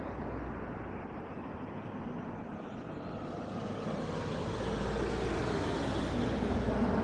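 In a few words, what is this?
traffic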